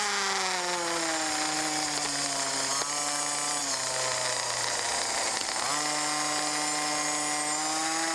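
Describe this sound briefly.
Racing kart engine at race pace.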